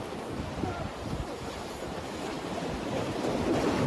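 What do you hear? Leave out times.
Sea waves washing and splashing against the concrete blocks of a breakwater, with wind buffeting the microphone.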